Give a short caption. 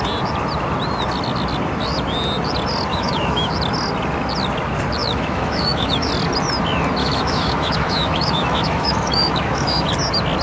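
Airbus A350-900's Rolls-Royce Trent XWB engines at taxi idle, a steady rushing hum that grows slightly louder as the jet comes closer. Many small birds chirp rapidly over it.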